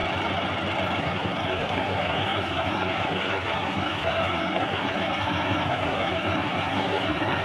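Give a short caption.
Crown CCH 106 rice combine harvester running steadily under load as it cuts a standing rice crop, its engine and working mechanism giving a continuous dense mechanical noise.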